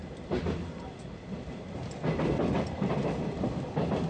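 JR 113 series electric train running over rail joints and points, heard from inside the car: a steady rumble with irregular wheel clacks that get louder and more frequent from about one and a half seconds in.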